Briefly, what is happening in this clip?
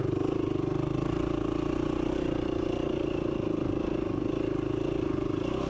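Dual-sport motorcycle engine running close up under varying throttle as the bike rides a rough dirt wash, with a few brief knocks along the way.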